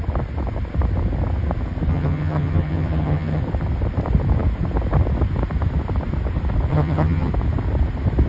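Circa-1939 Arctic Aire desk fan running, its airflow blowing straight onto the microphone as a loud, gusty rush of wind buffeting.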